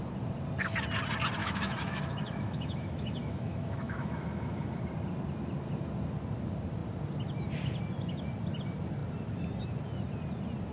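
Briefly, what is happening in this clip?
Wild turkey gobbler gobbling.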